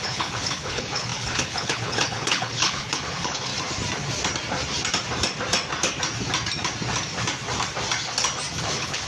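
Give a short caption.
Mechanical power hammer running, its ram striking red-hot steel on the die in rapid repeated blows as the steel is drop-forged.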